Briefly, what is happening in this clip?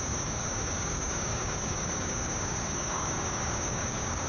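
Steady, unbroken high-pitched insect chorus of crickets or similar singing insects, over a low, even background noise.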